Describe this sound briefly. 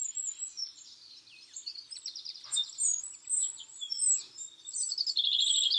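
Birdsong.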